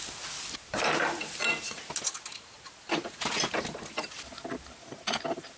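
A string of sharp metallic clinks and knocks, some ringing briefly, from steel tooling being handled during an end mill change in the milling machine's collet chuck, with a collet wrench on the collet nut.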